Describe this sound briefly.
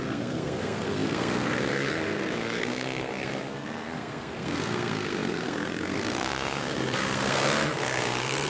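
Several dirt bike engines racing together, with overlapping engine notes rising and falling as the riders rev up and back off around the dirt track.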